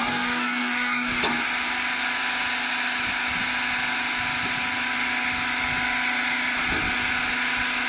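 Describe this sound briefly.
Trailer-mounted firewood processor running steadily.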